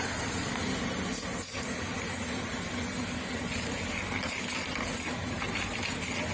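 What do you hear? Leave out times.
Light rustling and a few short crackles of dry wheat straw and newspaper bedding as hamsters move through it and a hand reaches in, over a steady low hum.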